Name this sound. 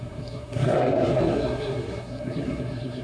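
car exhaust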